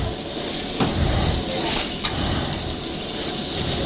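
Hot flat-top griddle sizzling and crackling as freshly squeezed oil heats on it, with a couple of sharp knocks about one and two seconds in.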